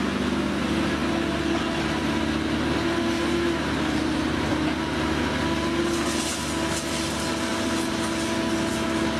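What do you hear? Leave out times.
Taurus 1100-ton hydraulic shear baler running under load, with a steady, even hum from its hydraulic system. Scrap rebar clinks and rattles now and then as the ram presses it through.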